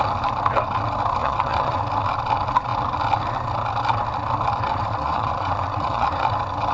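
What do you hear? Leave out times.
Mountain bike rolling over a stony dirt track: a steady rumble and crunch from the tyres, with many small rattling clicks from the bike.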